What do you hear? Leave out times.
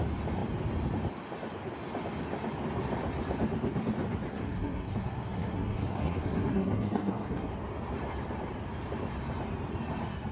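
Express-train passenger coaches passing close at about 86 km/h: a steady loud rush of rolling wheels with rapid clickety-clack over the rail joints.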